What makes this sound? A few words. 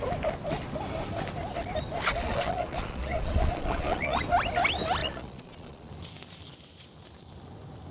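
guinea pig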